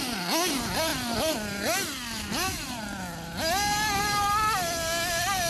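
Losi LST2 RC monster truck's nitro engine revving in quick throttle blips, its high pitch rising and falling about twice a second, then held at high revs with small wavers for the last couple of seconds.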